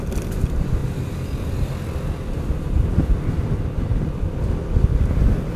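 Yamaha NMAX motor scooter riding along a road, its engine drone mixed with wind buffeting the microphone. The noise is gusty and grows a little louder over the few seconds.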